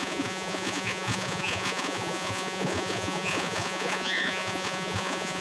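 Steady rain falling, with scattered drops ticking on nearby surfaces and a couple of slightly louder taps past the middle.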